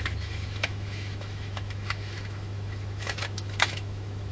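Scattered light clicks and ticks of small fishing tackle being handled, as a crimp is picked out to thread onto monofilament line. About half a dozen uneven clicks over a low steady hum.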